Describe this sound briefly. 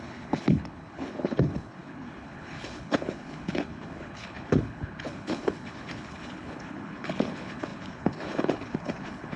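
Footsteps crunching on packed, icy snow, with scattered sharp crunches and knocks. The loudest come in a run of three and, later, one or two more.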